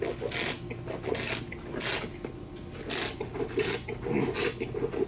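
A wine taster slurping a mouthful of red wine, drawing air through it in short airy slurps, about seven of them, to aerate it on the palate.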